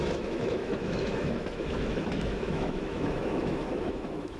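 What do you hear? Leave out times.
Class 139 Parry People Mover railcar arriving and running in close past, with a steady hum and scattered sharp clicks and knocks from its wheels on the track.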